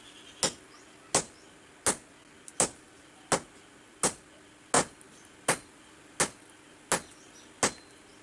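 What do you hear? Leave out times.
Long-handled hammer striking red-hot iron on an anvil while a basula (carpenter's adze) is forged.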